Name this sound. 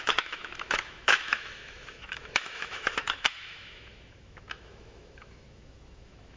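toy gun mechanism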